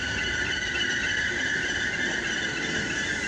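Train wheels squealing on curved track and pointwork: a steady high-pitched squeal that fades near the end, over the low rumble of the train running.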